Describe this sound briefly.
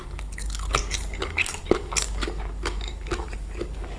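Close-miked chewing of a mouthful of spicy green papaya salad with rice noodles and shrimp.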